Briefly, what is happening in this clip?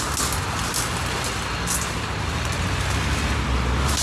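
Rustling of a pop-up tent's nylon against leafy hedge branches, with scattered twig cracks and snaps as the tent is pushed and worked into the bushes, over a steady low rumble of road traffic.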